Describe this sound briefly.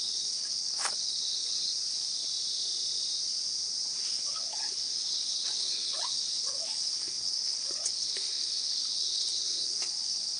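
Crickets chirping steadily, a high insect trill, with a few faint, sharp clicks scattered through.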